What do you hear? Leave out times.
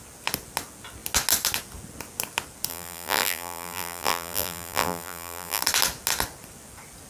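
Small twig fire in a homemade hobo stove crackling, with sharp snaps and pops coming at irregular intervals.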